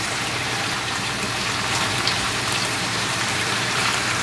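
Chicken thighs and halved baby potatoes sizzling steadily in a frying pan, with the low hum of a kitchen range-hood fan beneath.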